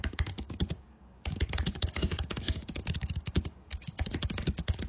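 Typing on a computer keyboard: a quick, uneven run of key clicks that stops for a moment about a second in and pauses again briefly a little past the middle.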